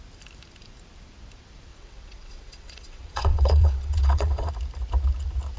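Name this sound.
microphone noise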